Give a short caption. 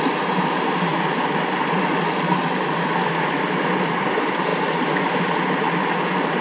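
Steady rush of water flushing down a canal lock, an even, unbroken noise.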